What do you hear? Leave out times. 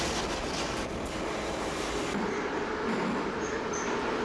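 A Samara metro train of the blue Soviet 81-717/714 type pulls into an underground station along the platform. It makes a steady loud rumble of wheels and running gear, with a few brief, faint high wheel squeals.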